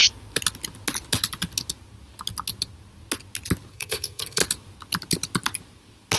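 Typing on a computer keyboard: a quick, irregular run of key clicks, then one louder single key press about six seconds in, the Enter key sending the message. A brief hiss comes at the very start.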